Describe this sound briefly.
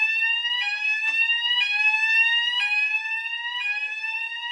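Building fire alarm sounder going off continuously.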